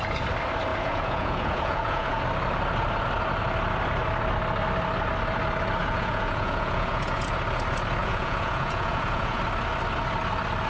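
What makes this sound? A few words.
truck engine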